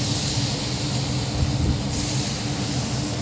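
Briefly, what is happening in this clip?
Mahi mahi fillets sizzling on a hot ridged grill pan as they are flipped with a metal spatula.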